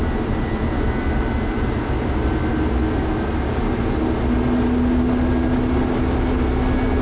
The train starts, Train Factory
Zoom H6 MS +Rode NT4 ( Railway Factory 20140806-14)